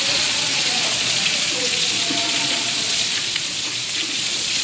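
Heavy rain in a sudden downpour: a steady, dense hiss of rain, with water pouring off the roof edge.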